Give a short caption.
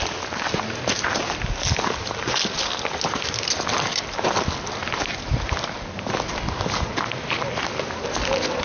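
Footsteps crunching and crackling through dry leaf litter and twigs on a woodland floor, an irregular run of sharp crackles from people walking.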